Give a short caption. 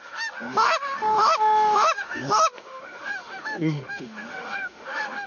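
Canada goose calls blown hard and close in quick strings of honks and clucks, with short pauses between strings, calling to an approaching flock of Canada geese to draw it in.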